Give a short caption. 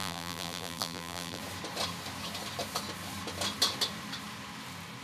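A metal ladle clanking and scraping against a carbon-steel wok while rice is stir-fried, with a frying sizzle.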